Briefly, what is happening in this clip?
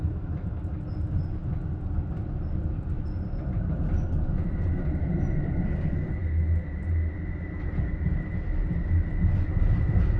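Rhein-Neckar-Verkehr M8C-NF tram running, heard from inside: wheels rumbling on the rails under a steady high whine from its modernised inverter (VVVF) drive.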